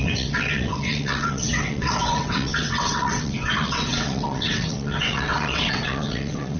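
Almond milk being poured from a carton into a blender jar: a faint, irregular splashing trickle of liquid.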